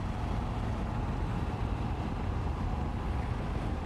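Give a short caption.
Motorcycle on the move: wind buffeting the rider's microphone over steady engine and road noise.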